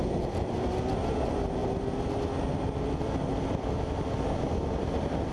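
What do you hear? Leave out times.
Ski-Doo snowmobile engine running at speed under a loud, steady rush of wind and track noise.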